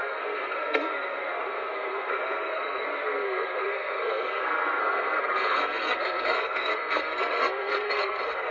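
CRT SS 9900 CB radio's speaker hissing with band static on receive in upper sideband, with faint wavering traces under the hiss. From about five and a half seconds in, the static turns crackly with many short clicks.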